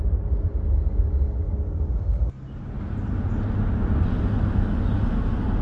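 Car cabin noise, a steady low engine and road rumble, cuts off about two and a half seconds in. It gives way to a car driving along a street, its engine and tyre noise growing louder as it approaches.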